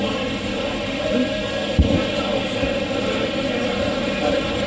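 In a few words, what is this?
room tone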